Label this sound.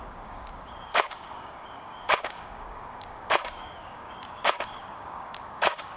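airsoft gun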